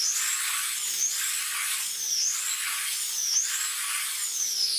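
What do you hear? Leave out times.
Small electric bench cutting machine running at high speed with a high whine.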